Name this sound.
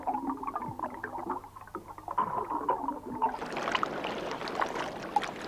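water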